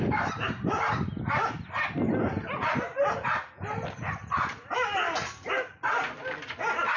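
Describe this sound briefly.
Dogs barking over and over, in short barks following one another in quick succession.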